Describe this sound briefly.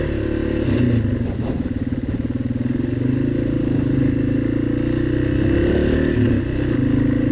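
Yamaha XT225's air-cooled single-cylinder four-stroke engine running while the bike is ridden along a gravel road, the engine note stepping between gears.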